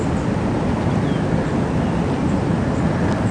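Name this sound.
outdoor ambience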